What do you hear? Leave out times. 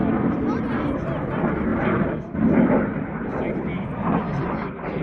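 Aircraft engine noise from military aircraft flying over the airfield.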